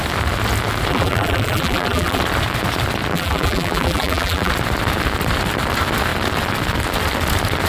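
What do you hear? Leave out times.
Steady rain falling, a dense even hiss dotted with many sharp ticks of individual drops landing close by.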